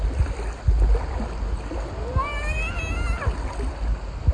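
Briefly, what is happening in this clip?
Small waves washing and lapping in the shallows at a sandy beach, with wind buffeting the microphone.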